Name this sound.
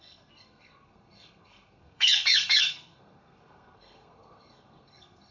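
parakeet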